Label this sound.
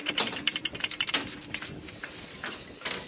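clatter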